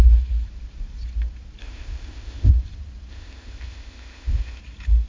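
Low, dull thumps and knocks through the hull of a small boat being poled through dense water hyacinth, about five of them at uneven intervals.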